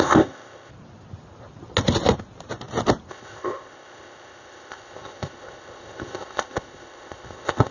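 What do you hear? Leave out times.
A cat biting and tearing at the edge of a cardboard box: irregular crisp rips and crunches of cardboard, some single and some in short clusters, with quiet gaps between.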